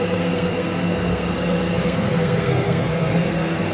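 Spindle motor of a mini five-axis vertical CNC machine running steadily with a few held tones in its drone, as the machine runs a test program on a wooden blank.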